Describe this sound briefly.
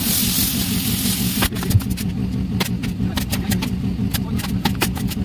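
Steady low hum of a running machine under two long bursts of hissing compressed-air spray.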